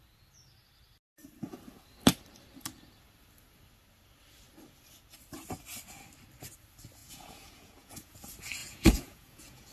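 Hands handling a cardboard gift box and pulling off its cord tie, starting about one and a half seconds in: soft rustling and scraping of cord and card, with scattered clicks and two sharp knocks, one about two and a half seconds in and one near the end.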